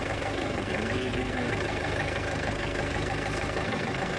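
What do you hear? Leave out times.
John Deere 110 TLB backhoe's diesel engine running steadily.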